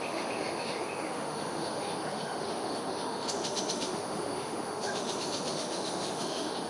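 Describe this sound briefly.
Dawn-chorus-style ambience: a steady high insect drone over a constant background hiss, with birds chirping and trilling now and then.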